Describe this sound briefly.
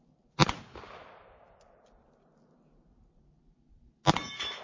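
Four shots from a Diamondback DB9 9mm subcompact pistol.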